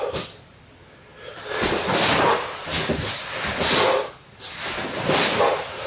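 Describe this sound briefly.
A karate gi swishing and snapping and bare feet moving on the floor during the quick blocks and strikes of a Shotokan kata, in groups of a few sharp movements with short quiet pauses between them.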